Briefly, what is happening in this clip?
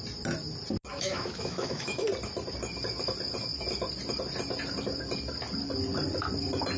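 Insects trilling steadily in the background, with a metal spoon clinking and scraping against a glass bowl and a plate as thick guava jam is scooped and spread.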